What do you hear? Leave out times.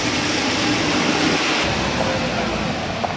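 Traffic noise in the rain: a steady low rumble.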